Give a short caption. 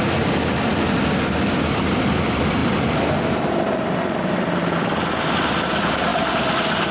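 Douglas DC-3's piston radial engine running at low taxi power, propeller turning, heard through an open cockpit side window.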